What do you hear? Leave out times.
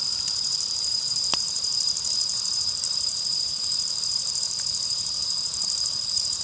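Crickets chirring steadily at night, with a wood campfire of cedar branches crackling in a metal fire grill: a dozen or so sharp, isolated pops.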